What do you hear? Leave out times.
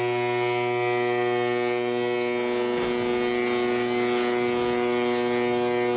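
A ship's horn blowing one long, deep, steady blast to mark the ship's side launch into the water.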